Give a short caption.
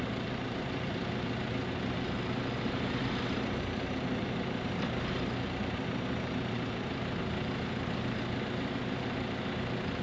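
JCB telehandler's diesel engine running steadily while its boom lifts a tractor front linkage on chains.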